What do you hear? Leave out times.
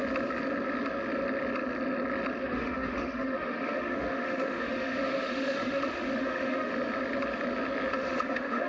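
Steady droning hum with wind and rolling noise, picked up by a camera mounted on a bicycle riding at a constant pace; the level and pitch stay even throughout.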